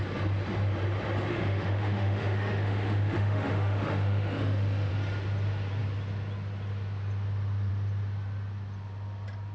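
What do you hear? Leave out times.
Level crossing bells ringing steadily while an SNCF TER regional multiple unit passes over the crossing.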